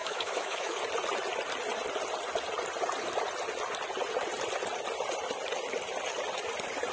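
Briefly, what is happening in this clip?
Shallow water running and trickling steadily through a small muddy ditch channel.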